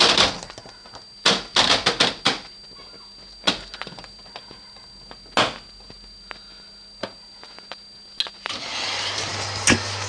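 Sharp plastic clicks and taps on a Tricity Bendix AW1053W washing machine's control panel: a quick cluster, then about six in a row, then single ones. Right after a last click, about eight and a half seconds in, a steady hiss over a low hum starts, typical of the machine's water inlet valve opening as the wash begins to fill.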